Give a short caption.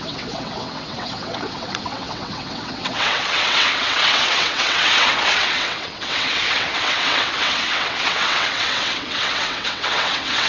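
A steady high insect drone.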